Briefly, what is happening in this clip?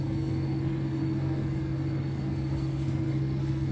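Boeing 767 turbofan engines heard from inside the cabin over the wing.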